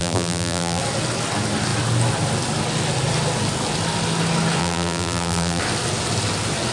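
Chickpeas in masala sizzling softly in a steel kadai as a pat of butter melts in, a low, steady hiss.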